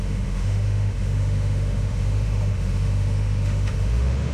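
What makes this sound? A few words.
car engine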